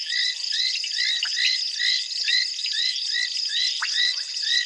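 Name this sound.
frogs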